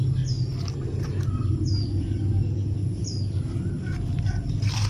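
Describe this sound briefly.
Outdoor garden ambience.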